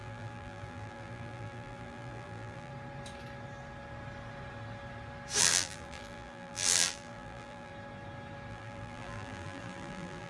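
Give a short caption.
A steady machine hum made of several held tones over a low rumble.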